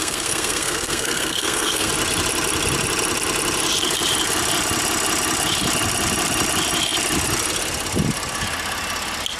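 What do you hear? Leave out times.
A 2013 Ford F-150's 3.5-litre EcoBoost twin-turbo V6 idling steadily, with a few short low thumps.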